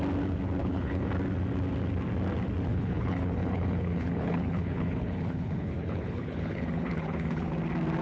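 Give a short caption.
Propeller aircraft engine droning steadily in flight, its pitch and level jumping abruptly a few times.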